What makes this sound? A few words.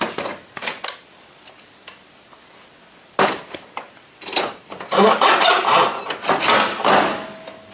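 cordless drill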